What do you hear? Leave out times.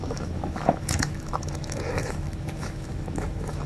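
Close-miked chewing and crunchy biting of pizza and sauce-coated boneless fried chicken.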